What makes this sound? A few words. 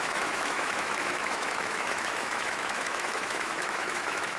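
audience applause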